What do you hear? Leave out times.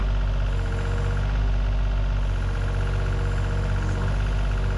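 Takeuchi TB235-2 mini excavator's diesel engine running steadily, with a hydraulic whine that comes and goes as the machine works its boom and bucket to pull itself free of mud.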